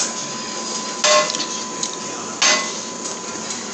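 Two sharp clinks of kitchenware about a second and a half apart, each ringing briefly.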